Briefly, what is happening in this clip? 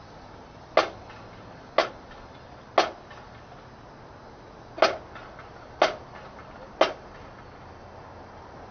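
Marching band percussion clicking time, like drumsticks struck on rims or together.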